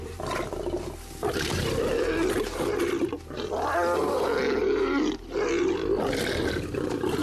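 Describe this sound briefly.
Lions snarling and growling in repeated rough bouts: a lioness threatening cubs away from her kill as they try to feed.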